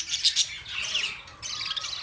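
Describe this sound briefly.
A flock of budgerigars chattering continuously, a dense stream of short, high chirps overlapping without pause.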